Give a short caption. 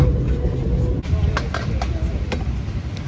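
Rumble of a moving commuter train heard from inside the carriage, with scattered knocks and rattles and a faint steady hum.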